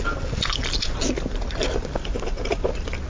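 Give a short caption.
Close-miked eating: a person biting and chewing food, with crisp crunches and wet mouth sounds coming irregularly throughout and a few louder bites.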